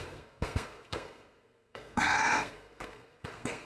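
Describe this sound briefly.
Off-camera handling: a scattered series of light knocks and clicks of small objects being picked up and put down.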